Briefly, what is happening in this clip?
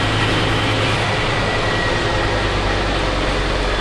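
Scania N310UA city bus heard from inside the cabin while under way: the diesel engine drones, with its note stepping up and down several times as the bus changes speed, over steady road noise.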